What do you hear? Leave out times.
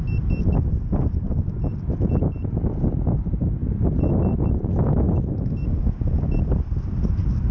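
Stones and sand being scraped and shifted by a gloved hand probing with a handheld metal-detecting pinpointer, over a loud low rumble.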